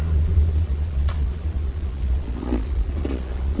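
A steady low rumble, with a faint click about a second in.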